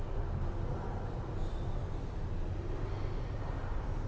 Light Travellers, Wilson Tunnel, Houston, Texas - James Turrell, The Light Inside, Wilson Tunnel, MFAH
Binaural: People walking through the underground tunnel that houses James Turrell's 'The Light Inside', and links the MFAH's two buildings.
Laughing, talking, footsteps, neon buzz, AC
CA14 omnis > Tascam DR100 MK2
TX, USA